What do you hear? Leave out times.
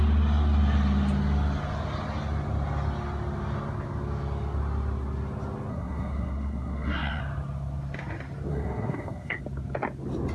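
Low droning rumble of a running motor, with a hum that shifts in pitch.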